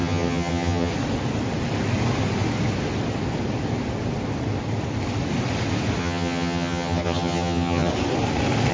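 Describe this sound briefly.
Steady rushing background noise of a large indoor shopping mall hall.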